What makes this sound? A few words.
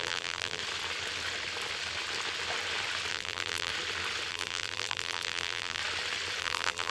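frying chicken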